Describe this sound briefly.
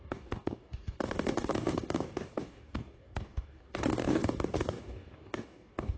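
Daytime aerial fireworks shells bursting overhead.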